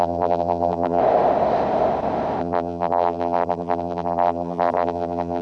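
Steady running noise of an E5 series Shinkansen, heard from inside the passenger car as it travels through a tunnel.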